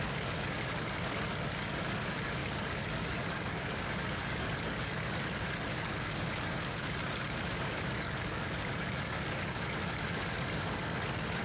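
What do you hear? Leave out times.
Mitsubishi A6M5 Zero fighter's Nakajima Sakae 21 fourteen-cylinder radial engine running steadily on a ground run, its propeller turning.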